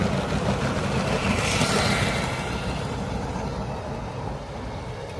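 Motorised Lego train running along plastic track close by, loudest about one and a half seconds in and fading as it pulls away.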